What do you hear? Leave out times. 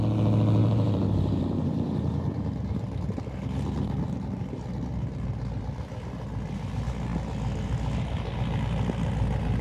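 2007 Chevrolet TrailBlazer SS's 6.0-litre V8 exhaust running loud at a steady held engine speed.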